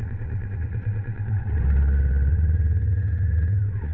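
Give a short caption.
Motorcycle engine idling steadily.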